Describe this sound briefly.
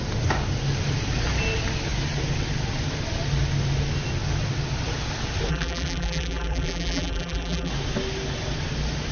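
Chopped onions and green chillies frying in hot oil in a pan: a steady sizzle, with a few light taps.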